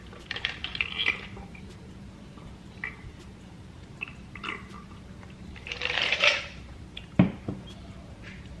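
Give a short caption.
A person gulping a drink from a glass.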